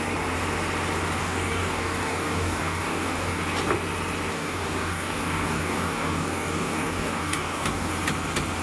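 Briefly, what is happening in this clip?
Engine of a rail-mounted track-relaying gantry machine running steadily with a low hum.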